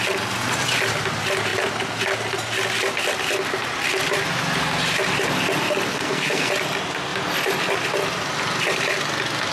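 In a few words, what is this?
container handling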